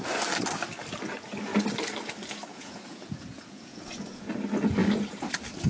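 Water splashing and dripping as wet tomatoes are handled and peeled over an aluminium bowl of water, in irregular short splashes and crackles.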